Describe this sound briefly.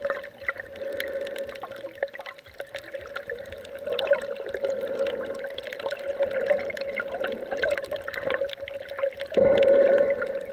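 Water sloshing and surging, heard from just under the surface through an underwater camera's case, with scattered crackling clicks and a steady hum.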